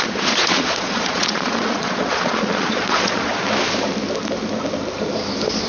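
Aquarium water running and bubbling: a steady watery hiss with scattered small clicks and ticks over a faint low hum.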